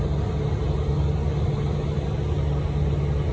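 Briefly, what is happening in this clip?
Cessna 152's four-cylinder piston engine and propeller droning steadily, heard from inside the small cabin.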